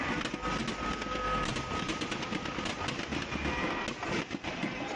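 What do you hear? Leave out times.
Firecrackers packed inside a burning Ravana effigy going off in rapid, continuous bangs and crackles.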